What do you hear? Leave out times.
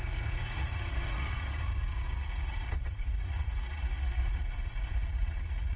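Motorcycle engine running on the move, its revs rising and falling a few times through the bends, under a heavy rumble of wind on the bike-mounted microphone.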